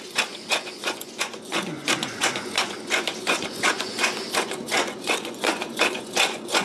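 Hand-held pepper mill being twisted over a dish, its grinder clicking steadily about three times a second as it cracks pepper.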